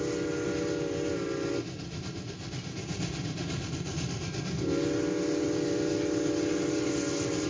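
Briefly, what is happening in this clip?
A moving train heard from on board: a steady rumble of the cars rolling over the rails.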